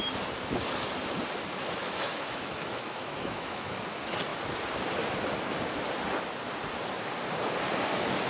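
Bow wave rushing and splashing along a Bénéteau sailboat's hull as it surfs downwind under spinnaker in 20–25 knots of wind, with wind buffeting the microphone. The water noise carries a few short splashes and grows louder near the end.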